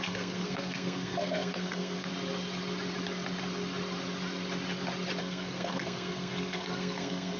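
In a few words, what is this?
scissors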